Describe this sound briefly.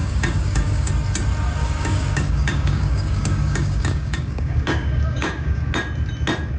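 Blacksmith's hand hammer striking red-hot iron bar stock on an anvil.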